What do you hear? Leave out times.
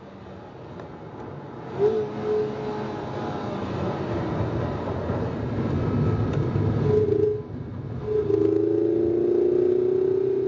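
A 2019 Mazda MX-5 RF's 2.0-litre four-cylinder engine pulling hard at a nearly steady pitch.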